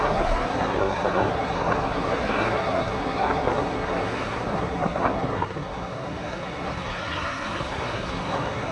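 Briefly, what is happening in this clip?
Road traffic passing on a wide concrete road, mostly motorcycles.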